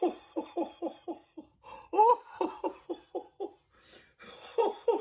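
A man laughing out loud in three runs of quick, rhythmic "ha-ha" bursts, about five a second, the loudest run starting about two seconds in.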